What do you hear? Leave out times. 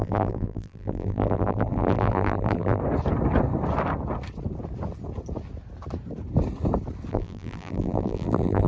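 Wind buffeting the microphone in uneven gusts, loud and rumbling.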